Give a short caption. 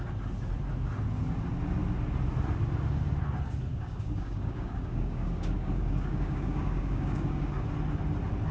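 Isuzu Cubic (KC-LV380L) bus's V8 diesel engine running under way.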